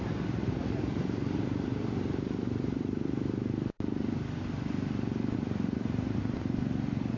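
Motor scooters and motorcycles running through a flooded road, their engines mixed with water splashing from the wheels, as steady traffic noise. The sound cuts out for an instant about three and a half seconds in.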